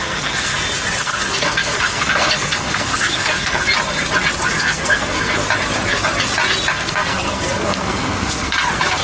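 Eggs sizzling as they fry in a metal pan over a gas burner, with a metal spatula clicking and scraping against the pan as they are stirred and spread.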